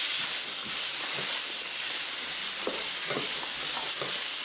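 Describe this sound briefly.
Chopped onion and green bell pepper sizzling in hot oil in a nonstick pan while being stirred with a wooden spatula: a steady, loud frying hiss.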